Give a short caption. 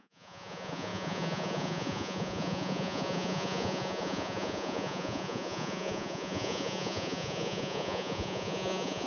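Boat engines running over churning, wavy water.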